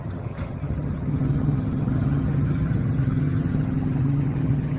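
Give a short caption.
A passing motor vehicle's engine.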